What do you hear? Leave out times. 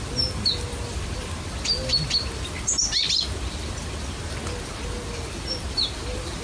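European goldfinches calling faintly: scattered short high chirps, some dipping in pitch.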